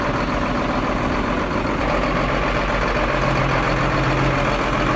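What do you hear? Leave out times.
Case STX 380HD articulated tractor's 380-hp turbocharged diesel engine running steadily at idle, with a couple of abrupt jumps in level.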